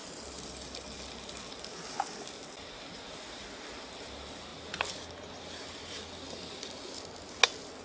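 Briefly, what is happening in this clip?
Sliced onions sizzling in hot oil in an Excalibur Flypan.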